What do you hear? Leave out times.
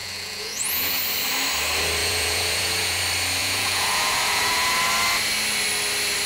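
RC car's brushless motor and drivetrain spinning the rollers of a chassis dyno.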